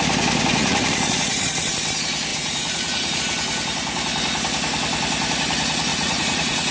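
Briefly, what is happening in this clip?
Homemade bandsaw sawmill running steadily, its blade ripping lengthwise through a teak log.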